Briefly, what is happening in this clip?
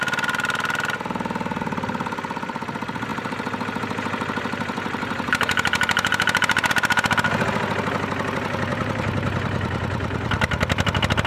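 Kubota ZT140 single-cylinder diesel engine of a two-wheel walking tractor running under load, its rhythmic knock rising and falling as the throttle is worked.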